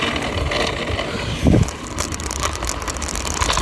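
Kick scooter wheels rolling over rough asphalt, a steady crackling, crunchy rolling noise, with one short thump about one and a half seconds in.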